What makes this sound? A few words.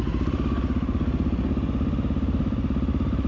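motorcycle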